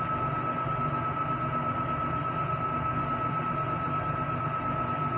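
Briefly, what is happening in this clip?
MacGregor 40-ton ship's deck crane running, heard inside the operator's cab: a steady machinery hum with a high, even whine, while it holds a hanging container over a truck trailer.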